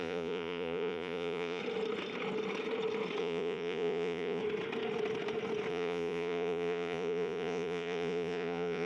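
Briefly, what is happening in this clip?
Milling machine running, its disc form cutter cutting the thread of a two-start metal worm shaft under flowing coolant: a steady mechanical running sound with one strong steady tone.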